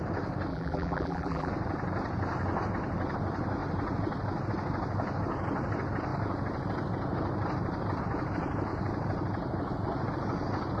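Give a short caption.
British Rail Class 24 diesel locomotive's Sulzer six-cylinder engine running with a steady drone.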